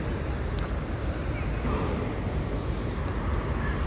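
Steady outdoor harbour ambience: wind rumbling on the microphone over a wash of distant harbour and city noise.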